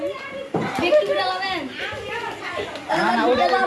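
Several children shouting and squealing excitedly as they scramble over a sheet of bubble wrap, with a couple of sharp clicks about a second in.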